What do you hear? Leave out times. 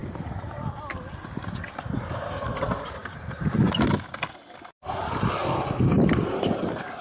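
Skateboard wheels rolling on smooth concrete, a steady rumble broken by scattered knocks of the board.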